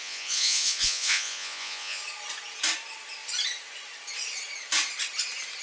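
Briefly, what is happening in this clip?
Pieces of broken drinking glass clinking and scraping against each other as they are handled, in a string of sharp, irregular clicks.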